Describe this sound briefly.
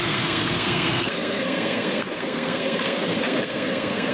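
Ground masala paste sizzling as it fries in hot oil in a pan: a steady frying hiss.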